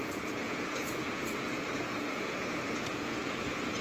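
Steady background noise, an even rumble and hiss, with a few faint clicks.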